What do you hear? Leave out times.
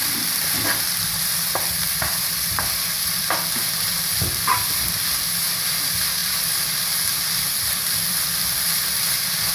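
Sliced onions sizzling with a steady hiss in a hot pan with a little water and salt and no oil yet.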